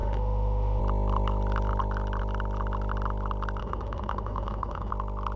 Sound effects > Objects / House appliances
Nespresso machine making coffee